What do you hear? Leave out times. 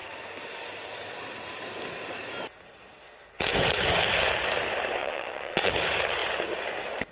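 Artillery firing on a range.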